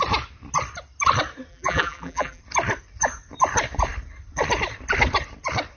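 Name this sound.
wild dog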